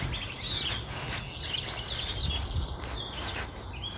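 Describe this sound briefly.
Birds chirping in many short, quick calls over a low steady rumble, with a few brief clicks.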